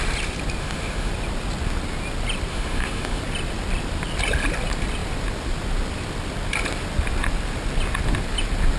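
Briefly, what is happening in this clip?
A plastic kayak being paddled: the paddle blades dipping, splashing and dripping, with scattered light knocks, over a steady low rumble.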